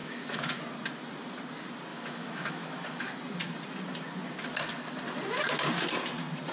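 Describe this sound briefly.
Hands routing electrical wire through a pickup's engine bay: scattered plastic clicks and rustles.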